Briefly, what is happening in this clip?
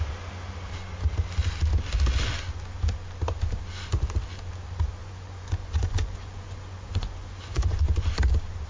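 Typing on a computer keyboard: short bursts of keystrokes with pauses between them.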